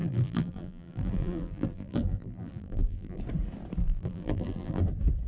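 Irregular knocks, clicks and rubbing of someone moving about inside a car cabin and handling the camera, over a low rumble.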